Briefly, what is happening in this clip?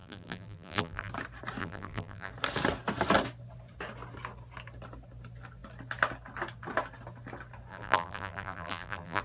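Hands opening an action figure's cardboard window box and clear plastic tray: irregular clicking, crinkling and rustling of packaging, in clusters, as the figure is worked free.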